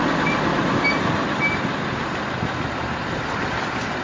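Dodge Ram dually pickup with a truck camper aboard driving slowly: a steady rumble of engine and road noise. A few short, high chirps come in the first two seconds.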